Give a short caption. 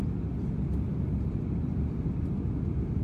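Steady low roar inside the cabin of an Airbus A340-500 climbing out after takeoff: its Rolls-Royce Trent 500 engines and the rush of air over the fuselage, heard by the wing. The sound holds level throughout with no changes in thrust.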